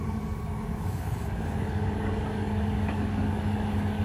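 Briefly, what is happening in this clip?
Hitachi hydraulic excavator's diesel engine running steadily.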